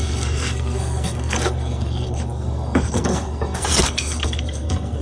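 Handling noises from unpacking an e-bike: a few short knocks and rustles of parts and packing foam, the sharpest about three and a half seconds in, over a steady low hum.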